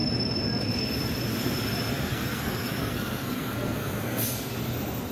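New York City subway train running past the platform: a steady rumble of wheels on rail with a thin, high wheel squeal that fades out about two and a half seconds in. A brief high hiss comes about four and a half seconds in.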